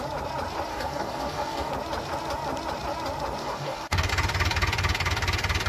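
David Brown 1210 tractor's three-cylinder diesel engine running at idle. About four seconds in it becomes louder and closer, with a rapid, even beat of exhaust pulses.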